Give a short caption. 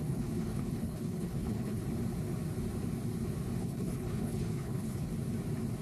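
Boeing 737-500 taxiing, heard from inside the cabin over the wing: its CFM56-3 turbofan engines run steadily at low taxi thrust, a constant low rumble with a faint steady hum.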